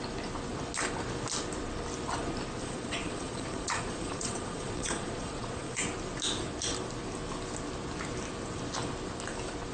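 Close-miked chewing of a mouthful of steak burrito: faint, irregular wet mouth clicks and smacks, about a dozen over ten seconds.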